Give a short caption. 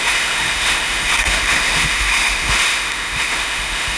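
Whitewater rapids rushing and splashing around an inflatable raft, a steady watery rush with a few sharp knocks.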